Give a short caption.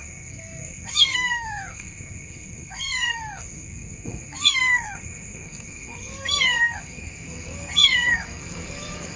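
Young kitten meowing over and over, calling for its mother.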